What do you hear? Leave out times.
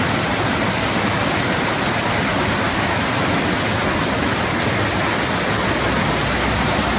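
Steady rushing noise of fast-flowing floodwater pouring over a road.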